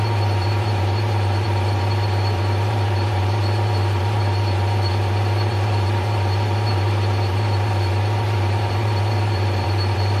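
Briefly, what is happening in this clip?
Taiwanese metal lathe running steadily with a strong low hum, turning a long bar supported by the tailstock on a light, slow cut to keep the bar from wallowing.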